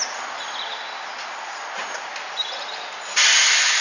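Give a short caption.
Birds chirping over the steady idle of a Class 205 'Thumper' diesel-electric multiple unit's English Electric four-cylinder engine, the unit standing at a platform.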